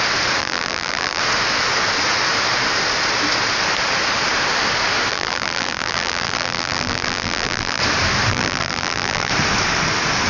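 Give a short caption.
Rain falling steadily in an even hiss.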